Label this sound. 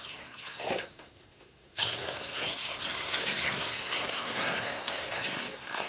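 pouring liquid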